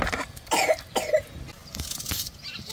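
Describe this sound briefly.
A person coughing.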